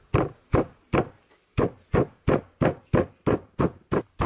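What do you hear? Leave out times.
A meat cleaver chopping lamb shoulder meat and fat into mince on a wooden cutting board.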